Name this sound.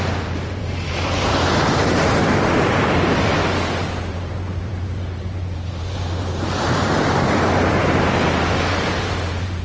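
ocean waves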